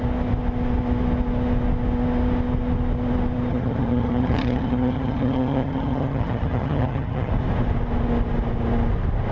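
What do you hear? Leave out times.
KTM 125 EXC's two-stroke single-cylinder engine under way.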